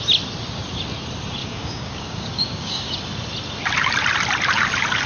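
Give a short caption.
Wild birds chirping, many short high calls scattered over a faint outdoor background.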